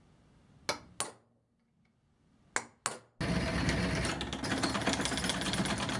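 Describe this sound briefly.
Metalworking in a workshop: two long, loud stretches of steel being cut or ground by a power tool, with sharp hammer taps on metal in the pauses between them.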